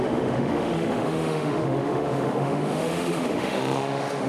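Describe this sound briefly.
Many 150cc four-stroke underbone race motorcycles revving together, a dense mix of engine notes rising and falling.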